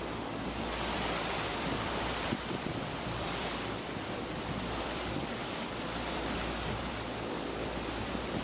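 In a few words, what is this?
boat wind noise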